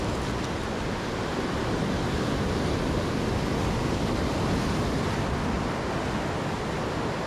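Sea surf breaking and washing over shoreline rocks, a loud, steady rush of water.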